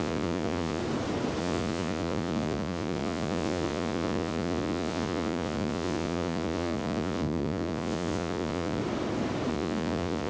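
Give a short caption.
Steady, even running noise of a long KONE escalator being ridden: a continuous rumble and hiss from the moving steps and handrail, with no distinct clicks or knocks.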